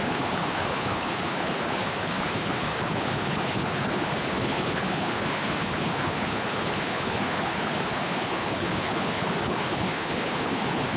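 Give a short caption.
Steady rain falling: an even hiss of many drops hitting a surface, with no thunder or other events.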